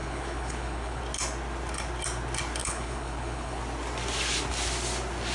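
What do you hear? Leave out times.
Hampton Bay St. Claire 52-inch ceiling fan running at medium speed, a steady low motor hum.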